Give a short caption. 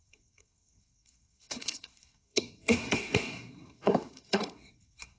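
Hammer tapping a small pin punch against the gear arbor of a Victor II phonograph spring barrel to drive a pin out: sharp metal taps. A single tap, another.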